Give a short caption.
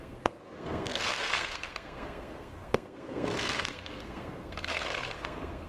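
Fireworks going off repeatedly.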